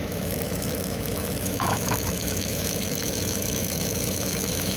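A female dog urinating hard: a steady hiss of liquid streaming out. There is one short knock about two seconds in.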